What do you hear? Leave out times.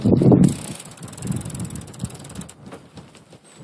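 Road bicycle being ridden over pavement: tyre rumble and rattling of the frame with light mechanical clicks.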